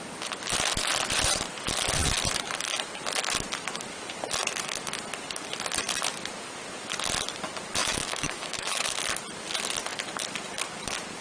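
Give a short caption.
Irregular bouts of rustling and crinkling from a fabric baby play mat as a kitten shifts and paws on it, in clusters of short crackly clicks with quiet gaps between.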